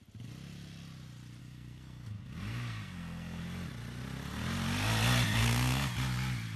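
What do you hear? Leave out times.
Quad (ATV) engine revving up and easing off while riding.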